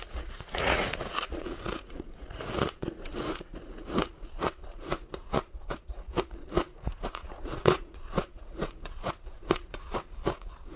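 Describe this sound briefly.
Crunching and chewing of a slab of frozen pink ice cake: a dense run of crackling crunches as the granular ice is bitten off and ground between the teeth.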